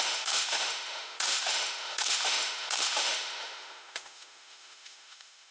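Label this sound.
gunfire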